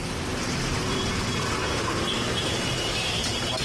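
Garlic and green chilli paste sizzling in melted butter on a large flat iron tawa, over a steady low rumble. A few light clicks come near the end.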